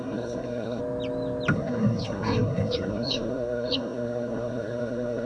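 Hatching Lavender Ameraucana chick peeping: about a dozen short, high peeps, each sliding down in pitch, coming quickly over a few seconds and then stopping. A single thump about one and a half seconds in is the loudest sound, with a steady hum underneath throughout.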